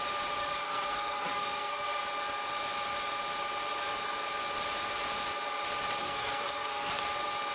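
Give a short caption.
Aerosol spray paint can spraying white paint onto boxes, heard as a steady hiss with a few stronger spurts, over a faint steady high tone.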